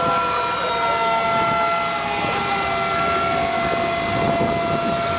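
Sirens sounding together, one held at a steady pitch while others slowly fall, over a steady rush of fireboat water spray and engines.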